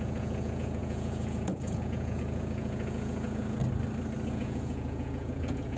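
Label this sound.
diesel engine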